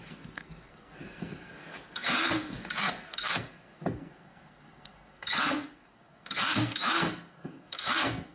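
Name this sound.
grease gun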